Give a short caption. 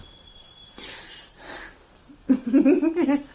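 A woman laughing in three short bursts.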